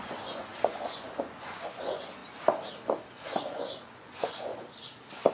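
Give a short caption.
Hands mixing sand and polystyrene beads in a glass bowl: a grainy rustle with irregular sharp clicks of grains and fingers against the glass.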